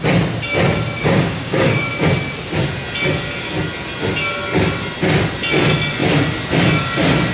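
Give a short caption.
Steam locomotive RBMN 425, a 4-6-2 Pacific, working hard under load, its exhaust chuffing in a steady rhythm and growing louder as it nears.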